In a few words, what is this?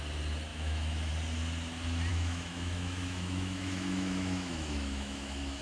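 vehicle engine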